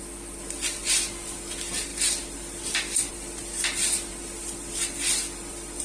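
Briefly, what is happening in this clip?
Kitchen knife slicing a green bell pepper on a plastic cutting board.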